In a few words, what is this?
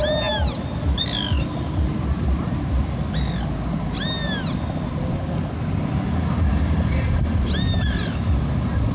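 animal call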